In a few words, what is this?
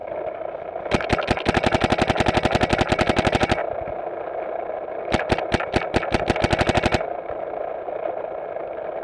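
paintball marker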